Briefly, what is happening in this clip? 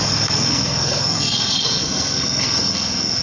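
Potter's wheel turning with a steady low rumble while wet hands smooth the clay rim, with a few light taps. A steady high-pitched insect trill runs throughout.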